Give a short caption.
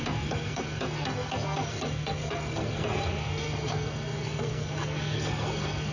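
Welder's chipping hammer knocking slag off a fresh weld bead on steel.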